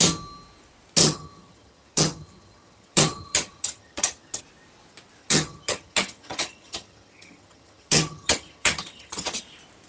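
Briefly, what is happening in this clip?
Hammer blows striking a steel punch set on a red-hot axe-head blank on an anvil, each blow a sharp metallic clang with a short ring.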